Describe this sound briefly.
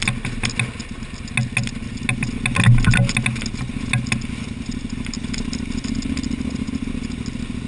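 KTM 950/990 Adventure's V-twin engine running steadily as the bike rolls down a loose rocky track.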